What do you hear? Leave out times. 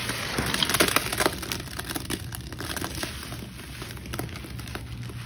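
Hands squeezing and kneading a sponge in thick, foamy Ajax cleanser paste, making continuous wet crackling and squishing sounds.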